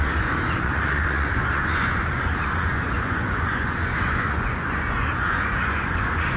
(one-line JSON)
{"date": "2009-01-17 23:16:00", "description": "jackdaws and crows over Dresden Germany", "latitude": "51.05", "longitude": "13.74", "altitude": "118", "timezone": "Europe/Berlin"}